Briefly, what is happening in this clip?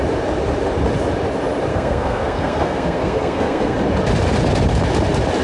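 Train carriages rolling along the track, heard from a carriage window: a steady rumble of wheels on rail under a high hiss.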